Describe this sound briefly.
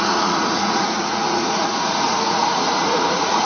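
Steam hissing steadily from a standing GWR 5205-class 2-8-0 tank locomotive, no. 5239 'Goliath'.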